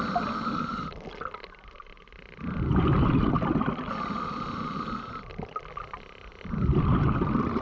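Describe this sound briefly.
A diver breathing underwater in a steady rhythm: a short hiss on each inhale.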